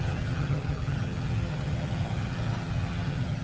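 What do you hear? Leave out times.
Land Rover Discovery 2's Td5 five-cylinder turbodiesel engine working at low revs as the truck crawls cross-axled through deep ruts.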